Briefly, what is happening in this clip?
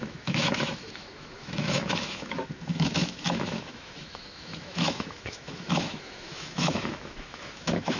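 Knife chopping vegetables.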